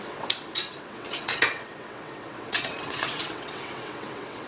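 Perforated steel skimmer clinking and scraping against a kadai several times, most in the first two seconds and again about three seconds in, as deep-fried biscuits are lifted out, over the steady sizzle of the frying oil.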